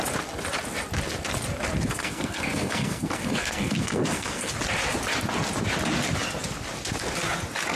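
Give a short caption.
Two people running on pavement and paving slabs: quick, uneven footfalls keep coming.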